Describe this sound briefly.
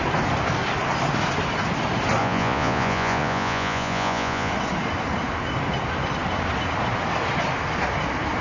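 A long intermodal freight train's container wagons rolling past, their wheels clattering over the rail joints.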